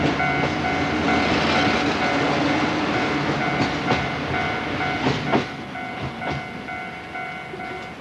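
Passenger train passing close by, its wheels clacking over the rail joints. The sound fades away as the last car goes by.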